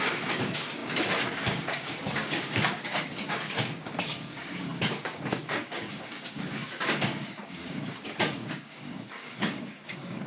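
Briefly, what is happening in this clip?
Office interior rattling and clattering as the building is shaken by an earthquake: many sharp knocks and rattles over a steady low rumble.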